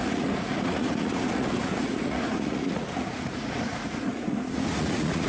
Snowboard Slide Loop Mono 03
Snowboard - Loop.
Other Snowboard loops:
Gear: Tascam DR-05.
snowboard, sliding, slide, field-recording, winter-sport, snow, winter, glide, ice, gliding, loop